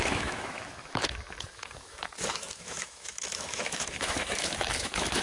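Footsteps through dry grass and brush, with a few sharp crackles.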